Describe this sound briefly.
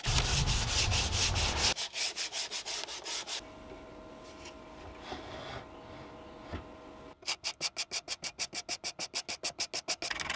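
Sandpaper and a scraper worked over wooden chair parts in quick back-and-forth strokes, alternating with sandpaper held against a wooden spindle turning on a wood lathe, whose motor gives a steady low hum under the sanding.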